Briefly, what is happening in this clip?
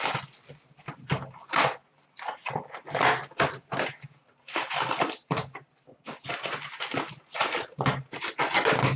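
Cardboard trading-card boxes being opened and their packs pulled out and stacked by hand: irregular rustling and scraping in short bursts with brief pauses.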